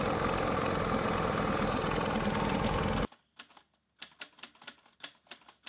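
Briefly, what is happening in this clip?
Mercury 25 outboard engine running steadily with its cowling off, a rapid even firing beat.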